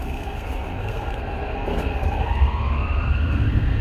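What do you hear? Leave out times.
Toei 5500 series train's Mitsubishi SiC VVVF inverter and traction motors, heard inside the passenger car as it pulls away from a station: several tones rise steadily in pitch over a low running rumble as it accelerates.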